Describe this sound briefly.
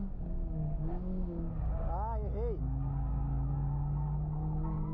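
Renault Sandero RS engine heard from inside the cabin, running hard at high revs on a race track. The pitch holds, drops and climbs again as the car brakes, shifts and accelerates out of corners, with tyres squealing through the turns.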